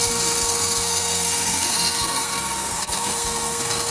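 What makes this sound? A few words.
fuel pump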